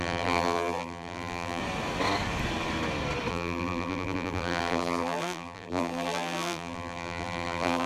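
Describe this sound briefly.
2004 Honda CR125R's 125 cc single-cylinder two-stroke engine running through a full Pro Circuit exhaust while ridden, its revs climbing and dropping again and again.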